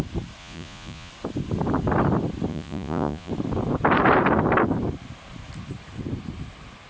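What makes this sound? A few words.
wind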